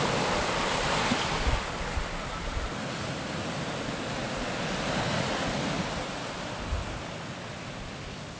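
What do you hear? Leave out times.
Sea surf washing onto a rocky shore, swelling and easing, with wind rumbling on the microphone.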